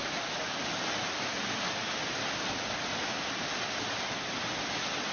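Waterfall's falling water making a loud, steady rush.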